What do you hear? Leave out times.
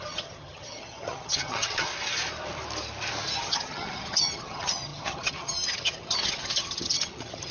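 People eating at a table: scattered clicks and knocks of hands, plates and utensils, with some liquid handling.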